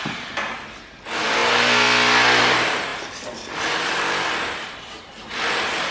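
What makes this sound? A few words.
plastering tool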